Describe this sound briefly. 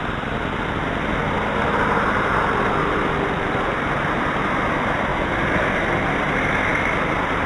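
Gusty wind rushing over the microphone.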